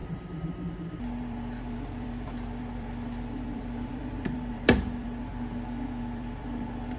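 Bambu Lab X1 Carbon 3D printer running a print, with a steady hum. After about a second comes a different steady machine hum, and a few sharp clicks as a hand reaches into the open printer to take the finished print off the build plate, the loudest about four and a half seconds in.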